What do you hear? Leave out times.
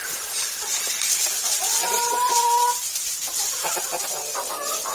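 A flock of chickens clucking.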